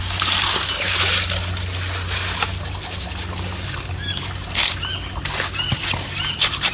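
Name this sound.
mortar scraping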